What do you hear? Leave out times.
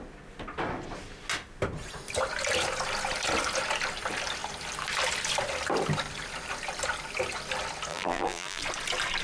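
Kitchen mixer tap running into a sink full of dishes, with dishes knocking and clinking as they are washed by hand.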